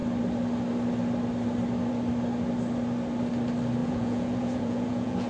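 Harbor Breeze Armitage II ceiling fan running steadily: a constant motor hum holding one pitch over the even rush of the turning blades.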